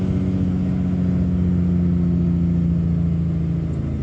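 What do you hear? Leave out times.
Log truck's diesel engine running under way, heard inside the cab.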